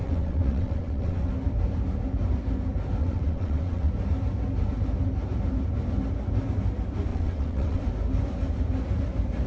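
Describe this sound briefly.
Steam rack locomotive of the Snowdon Mountain Railway pushing its carriage uphill, heard from inside the carriage: a loud, steady low rumble of the engine and running gear.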